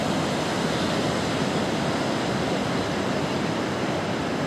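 Pacific surf breaking on a sandy beach, a steady, even wash of waves.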